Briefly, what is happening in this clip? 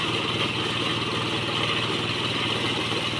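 Corn sheller powered by a Kubota stationary diesel engine running steadily under load, with a continuous rattling hiss as cobs are fed through the threshing drum and shelled.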